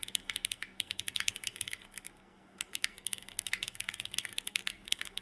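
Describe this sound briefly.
Fast, continuous typing on a TGR x Singakbd Unikorn mechanical keyboard: lubed Cherry MX Black linear switches with films, an aluminium plate in a drop-in o-ring mount, and GMK keycaps.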